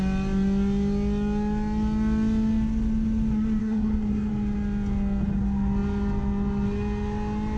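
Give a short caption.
Honda Accord's H22A 2.2-litre four-cylinder engine running hard at high revs.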